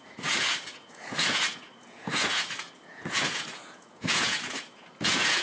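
Someone bouncing steadily on a trampoline, a short burst of noise from the mat and springs with each bounce, about one a second.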